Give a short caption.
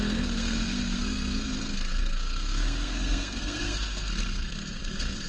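Dirt bike engine running on a trail ride, its pitch rising and falling as the throttle works.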